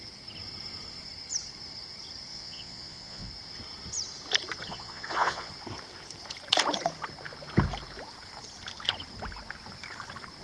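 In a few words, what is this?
kayak paddling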